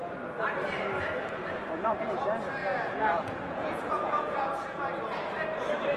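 Background voices of many people in a sports hall, overlapping talk and calls with no one speaker standing out.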